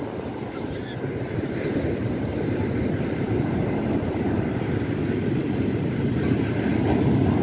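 Sea surf: waves breaking and washing up a sandy beach in a steady rush that swells a little louder about three-quarters of the way in.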